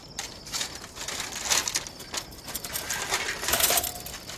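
A run of irregular clattering and rustling, with scattered knocks and a brief ringing tone near the end, over the steady chirring of night crickets.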